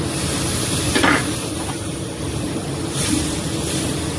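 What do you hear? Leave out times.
Boiling water being poured into a hot pan of fried spice paste and vegetables, hissing and sizzling steadily, with a few sharp clinks and knocks of utensils against the pan.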